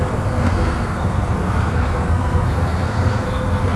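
Cadillac HT 4100 V8 idling under the open hood: a steady low hum with a faint constant whine above it.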